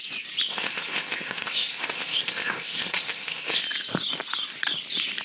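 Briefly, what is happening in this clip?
A dense chorus of small songbirds chirping and singing, with many short calls overlapping without a break, and scattered sharp ticks among them.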